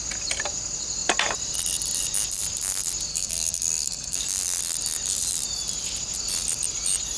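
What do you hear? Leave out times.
Insects chirping steadily in a high, evenly pulsing pattern.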